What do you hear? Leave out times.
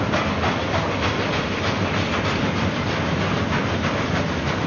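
Freight train of loaded steel-coil wagons rolling past, the wheels clicking in a fast steady clickety-clack over the rail joints, with a brief faint squeal now and then.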